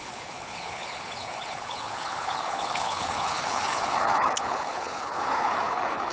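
Road traffic passing, a steady rush that swells about halfway through and again shortly after. Faint high chirps sound in the first half.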